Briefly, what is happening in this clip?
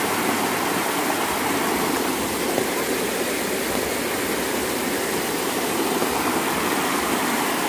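Steady rush of flowing stream water, an even noise with no breaks.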